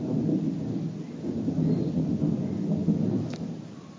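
Camera handling noise: a low rumble while the camera is moved about, with one sharp click about three and a half seconds in.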